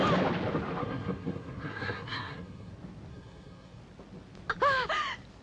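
A loud rumbling crash at the start that fades away over about two seconds. A woman's short gasps and a pair of sharp falling cries follow about five seconds in.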